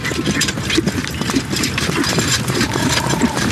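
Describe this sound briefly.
Hoofbeats of a pair of horses pulling a four-wheeled carriage over grass, mixed with the rumble and rattle of the carriage.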